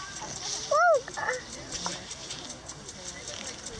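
A brief high-pitched vocal 'ooh' that rises and falls, about a second in, over faint rustling of hands in dry grass.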